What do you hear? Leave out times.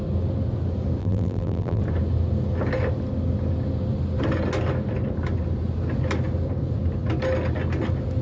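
Hyundai crawler excavator's diesel engine running steadily with a constant whine over its hum, while irregular sharp cracks and knocks come from its grapple and fork working through trees and brush.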